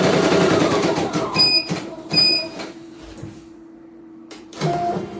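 CNY E900 computerized embroidery machine stitching with a rapid, steady clatter that winds down and stops about a second in. It gives two short high beeps, a steady low hum follows, and stitching starts up again near the end.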